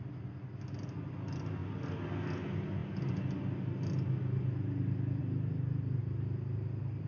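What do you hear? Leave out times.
A run of light clicks from a Shimano Biomaster C5000 spinning reel being handled and worked by hand.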